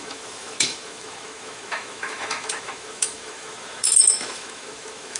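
Small metallic clicks and clinks as a brass drain valve is taken apart by hand with a tool: a sharp click about a second in, scattered light taps, then a short ringing clatter of metal about four seconds in, the loudest.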